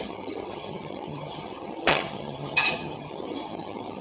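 Two sharp knocks a little over half a second apart, the second with a brief ringing tone, from kitchen cabinets being opened or shut and things inside them being handled.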